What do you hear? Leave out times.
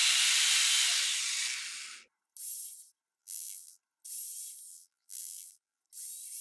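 Cordless drill driving a screw into the rubber sidewall of an old car tire.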